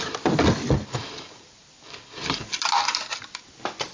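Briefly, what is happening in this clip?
Packaging being handled during an unboxing.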